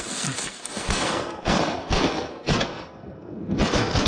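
Several shotguns firing in quick succession at ducks flying over the river, about seven sharp shots, the last few close together from more than one gun.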